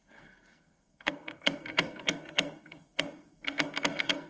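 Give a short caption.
Bursts of rapid metallic clicking and clacking from the spur gears in the open gearbox of a Smithy CB-1220 XL lathe-mill as they are rocked back and forth by hand. The teeth knock through the backlash: the gear train has excessive slop.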